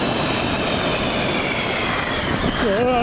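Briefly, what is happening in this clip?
Snow tube sliding down a groomed tubing lane: a long rushing whoosh of the tube on the snow and wind past the microphone, sweeping up and down in pitch.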